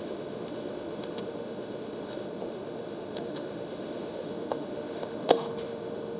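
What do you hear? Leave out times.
Small electric shop heater's fan humming steadily.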